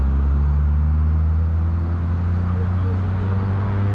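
Motorcycle engine running at low revs with a steady drone.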